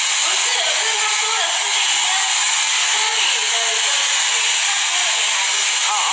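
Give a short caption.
Handheld hair dryer running steadily while a stylist blow-dries and brushes hair, a constant even rush of air.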